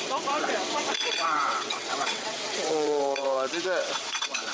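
Prawns and squid in gravy sizzling on a cast-iron hot plate, a steady hiss, with a few sharp clinks of serving utensils.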